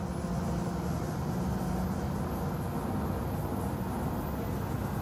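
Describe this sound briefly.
Cessna Caravan's single turboprop engine and propeller, heard from inside the cabin as a steady, loud drone while the aircraft rolls along the runway.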